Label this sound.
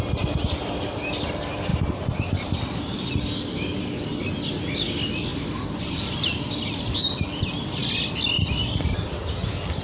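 birds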